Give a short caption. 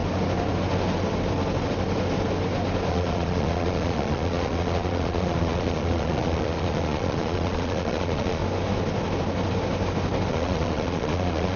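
Peterbilt semi truck's diesel engine droning steadily at highway speed, mixed with road and wind noise, heard from inside the cab.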